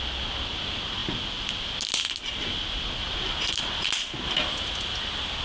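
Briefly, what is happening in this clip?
Paper power-factor-correction capacitor element breaking down under applied voltage: sharp electrical cracks at irregular intervals, about five.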